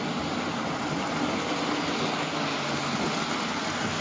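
Hornby OO gauge model trains running round a layout: a steady whirr of small electric motors and the rumble of wheels on the track.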